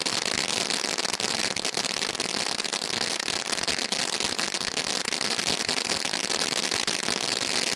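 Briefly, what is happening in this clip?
Brothers Pyrotechnics 'Goddess of Companionship' display fountain firework burning: a steady spraying hiss thick with fine crackles.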